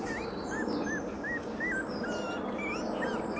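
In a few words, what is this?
puppy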